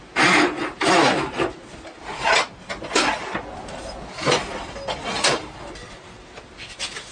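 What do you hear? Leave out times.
Wooden front jaw of a quick-release bench vise being worked by hand and slid off its screw and guide bars.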